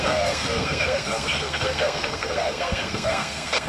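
Freight cars rolling slowly on the rails as the rear of the train moves away, a steady low rumble.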